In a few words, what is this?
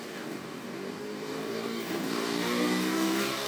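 motorbike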